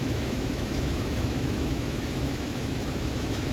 Soundscapes > Nature
STORM-Samsung Galaxy Smartphone, MCU Thunderstorm, Heavy Rain, Loud Boom At Beginning Nicholas Judy TDC
Thunderstorm with heavy rain - thunder boom in the very beginning.